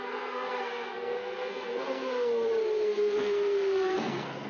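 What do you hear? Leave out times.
Kawasaki ZX6R inline-four supersport race bike with an Akrapovič development exhaust, revving hard at racing speed.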